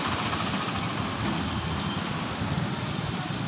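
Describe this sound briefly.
Road traffic on a wet street: a steady hiss of tyres and engines.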